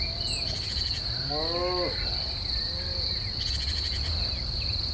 Soundscapes > Nature
orthoptères StLéger Soir
Orhtoptera singing in the evening in a cows' pasture. St-Léger, Bourgogne, France EM272 mics in AB Stereo
crickets, field-recording, night, orthoptera